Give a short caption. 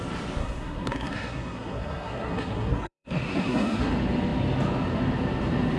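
Steady supermarket background noise, a mix of rumble and hum.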